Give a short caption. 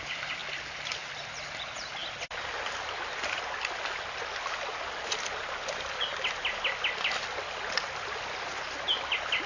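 Water running and trickling.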